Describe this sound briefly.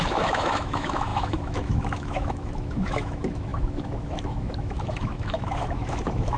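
Lake water trickling and lapping beside a boat hull.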